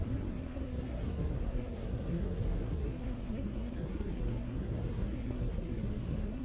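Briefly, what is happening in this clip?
Steady rushing of water pouring over a low dam spillway and churning into the pool below, a constant deep roar with no breaks.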